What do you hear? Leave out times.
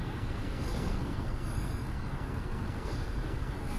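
Motor scooter engine idling steadily, a low even rumble.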